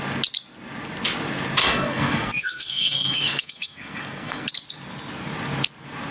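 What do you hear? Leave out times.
Weaning peach-faced lovebird chicks and a parrotlet chirping.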